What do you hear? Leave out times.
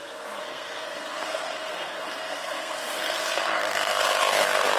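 Large electric scale model helicopter (AS-350 Ecureuil, 2.5 m rotor) in flight: the whine of its electric motor and rotors.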